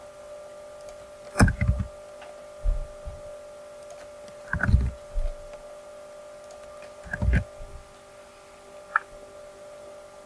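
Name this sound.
computer mouse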